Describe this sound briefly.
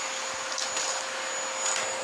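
Stick vacuum cleaner running steadily, a rushing of air with a constant whine, as its head is pushed back and forth over a shaggy rug, with scattered clicks and knocks.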